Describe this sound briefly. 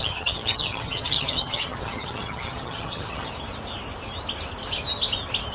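European goldfinch singing.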